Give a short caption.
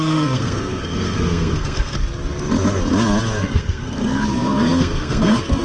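Dirt bike engine revving up and down over and over as it is ridden hard around an endurocross course.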